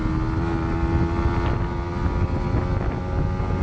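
Yamaha MT-15's single-cylinder engine running at speed, holding one steady pitched note, under heavy wind rumble on the microphone.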